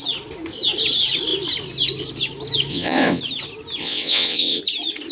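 Week-old desi chicken chicks peeping in many quick, high, falling chirps, with pigeons cooing low beneath them. About three seconds in, one louder call drops sharply in pitch.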